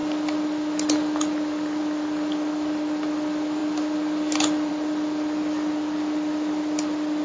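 Sharp mouse-button clicks on an ASUS Eee PC 900 netbook: two close together about half a second in, another pair near the middle and a single click near the end, over a steady low hum.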